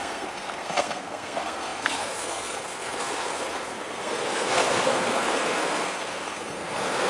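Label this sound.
waves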